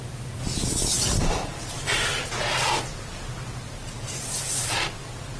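Stiff-bristled brush scraping over freshly laid concrete in a boat's sump, roughening the surface so resin can key into it: three swishing strokes, with a sharp knock about one and a half seconds in. A steady low hum runs underneath.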